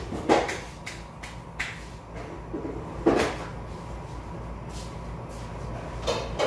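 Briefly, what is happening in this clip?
Metal kitchenware clanking against an aluminium cooking pot: several separate sharp knocks and clinks.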